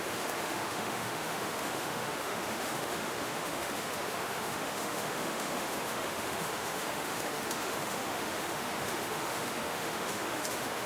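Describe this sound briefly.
Steady light rain: an even hiss with many small, sharp drop ticks scattered through it, unchanging throughout.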